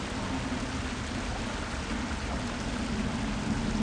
Xiafu, Linkou Dist. - Water sound
Stream, birds
Sony PCM D50